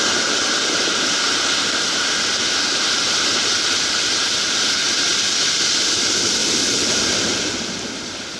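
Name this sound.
ocean surf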